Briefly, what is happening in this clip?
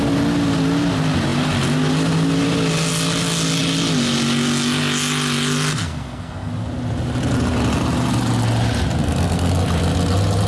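Lifted 4x4 mud trucks' engines revving hard through a mud pit, the pitch climbing and falling again and again as the throttle is worked.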